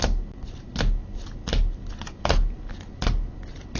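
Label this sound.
card holders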